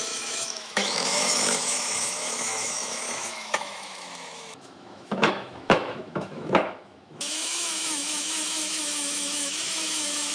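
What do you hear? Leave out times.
A power saw cutting wood in about six separate passes, each starting suddenly and fading away with a falling pitch as the blade spins down.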